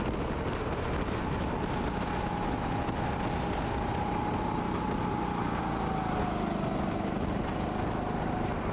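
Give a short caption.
Go-kart engine running hard at racing speed.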